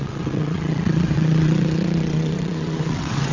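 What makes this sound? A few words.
vehicle engine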